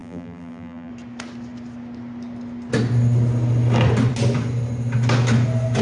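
Semi-automatic poly strapping machine running with a steady low hum. About two and a half seconds in, its motor kicks in and the hum grows much louder, with a few sharp clicks as the poly strap is handled and drawn tight around the tile boxes.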